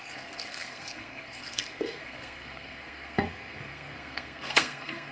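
Water poured in a steady stream into an aluminium pressure cooker of cut tomatoes. A knock comes about three seconds in, and a sharp click near the end.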